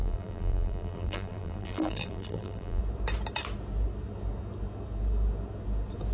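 A metal spoon clinking and scraping against a glass bowl as chunks of Argo cornstarch are scooped, a handful of sharp clinks between about a half and three and a half seconds in.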